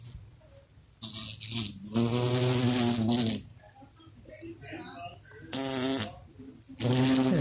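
Yellow jacket wasps buzzing their wings in bursts: a long buzz of a second or two, a short one around six seconds in, and buzzing again near the end.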